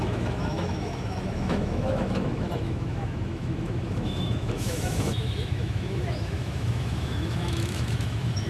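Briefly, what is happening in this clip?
Engine rumble and road noise heard from inside a moving bus in city traffic, with two sharp knocks close together and two short hissing bursts later on.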